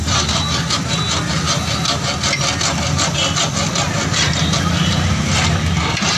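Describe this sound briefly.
Bhatura deep-frying in a kadhai of hot oil.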